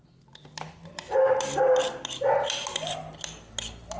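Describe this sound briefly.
A metal fork and spoon clinking and scraping against a glass mixing bowl while batter is scraped out, making many quick light clicks.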